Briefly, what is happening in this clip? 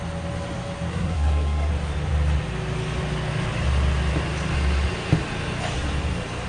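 Steady low background rumble.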